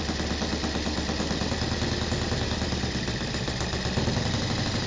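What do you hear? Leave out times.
Brand-new Saito FG-30B 30cc single-cylinder four-stroke gasoline model-aircraft engine being spun in a few short bursts by a hand-held electric starter.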